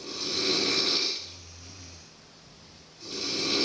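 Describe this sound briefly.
A sleeping person snoring heavily and rhythmically.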